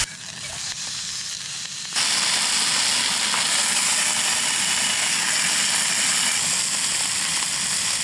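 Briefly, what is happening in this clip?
Sous-vide beef chuck flap steak sizzling in hot avocado oil in a frying pan as its outside is seared.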